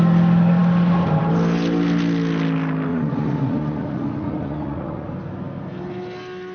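BMW M6 GT3 race car's twin-turbo V8 pulling away and fading into the distance. Its note climbs slowly and drops sharply at upshifts, about a second in and again near the end.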